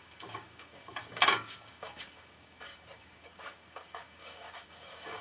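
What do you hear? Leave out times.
Chopsticks dragging a pat of butter around a nonstick frying pan: light, irregular scraping and rubbing on the pan's surface.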